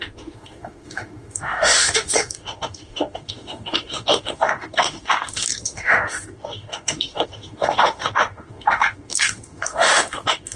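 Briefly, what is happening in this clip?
Close-miked eating: steady chewing with many small wet mouth clicks. Spicy fire chicken noodles are slurped in a few times.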